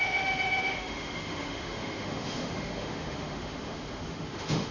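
Door-closing warning tone of an SMRT C151C Kawasaki-CRRC Sifang train, a steady beep that cuts off about a second in. The hum of the stopped carriage continues after it, with a single thump near the end.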